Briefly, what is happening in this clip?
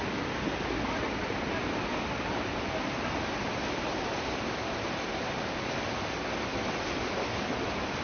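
Mountain torrent in full flood after a thunderstorm: a fast flow of muddy water and debris rushing past in a loud, steady rush that never lets up.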